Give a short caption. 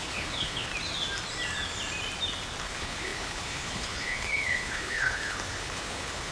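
Light rain falling on woodland foliage, a steady patter, with small birds chirping now and then.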